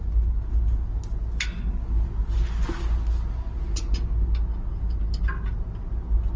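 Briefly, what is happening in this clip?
Scattered small clicks, taps and knocks of hands and a hex key working on the metal bracket and cable of a crane boom's inductive sensor.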